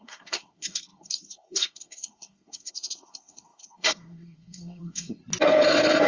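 Small sharp clicks and taps of a fluted steel cutter and wooden washer being handled and fitted onto a threaded rod. About five and a half seconds in, a flat hand file starts rasping across the part clamped in a small wooden vise, louder than the clicks.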